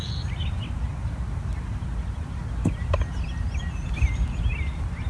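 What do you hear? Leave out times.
Open-air ambience.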